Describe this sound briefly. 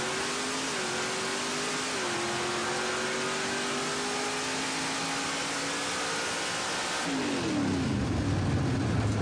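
Drag race car's engine, heard from inside the cockpit: a lumpy idle with a few short revs while staging.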